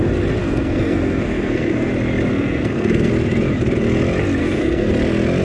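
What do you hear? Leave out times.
Dirt bike engine running while the bike is ridden, its pitch rising and falling with the throttle.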